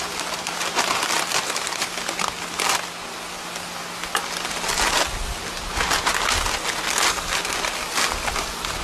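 Foil bag crinkling and rustling in gloved hands as a whole roast chicken is pushed off a rotisserie spit into it, in irregular crackly bursts over a steady low hum.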